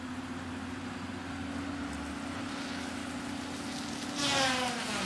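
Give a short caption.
Cat 573C feller buncher running steadily under its diesel engine.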